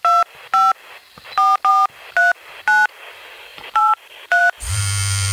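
Phone keypad touch tones: about nine short dual-tone beeps at an uneven pace as a number is dialed, then a steady low hum sets in just before the end.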